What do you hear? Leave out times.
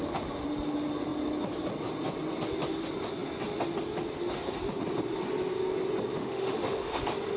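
JR East 185 series electric train running, heard from inside the car: a whine rising slowly in pitch over the steady running noise, with wheels clicking over rail joints.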